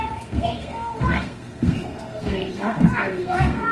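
Children's voices chattering in the background, with no single clear speaker.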